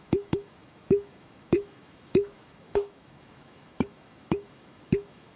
tap finger on small plastic bottle
bottle, hit, percussive, plastic, pop, tap